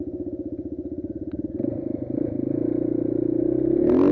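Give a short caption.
Yamaha TT 350's single-cylinder four-stroke engine pulling at low revs, its separate firing pulses clearly heard.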